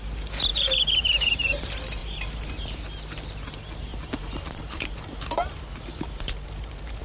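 A songbird sings one quick descending trill, a rapid run of high notes falling in pitch, about half a second in. A short rising call follows later. Scattered small clicks and crackles run underneath.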